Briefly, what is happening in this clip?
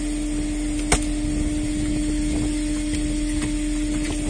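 Machinery running on a fishing boat.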